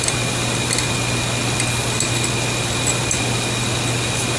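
A few faint, irregular metal clicks as a steel punch nudges the lifter inside the frame of a Harrington & Richardson American Double Action revolver.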